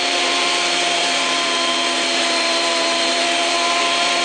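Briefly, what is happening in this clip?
Thickness planer switched on, its whine rising quickly as the cutter head comes up to speed. It runs steadily while a narrow board is fed through on edge.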